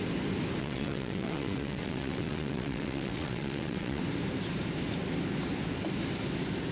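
Steady low rumble inside a moving vehicle's cabin, with a few faint ticks.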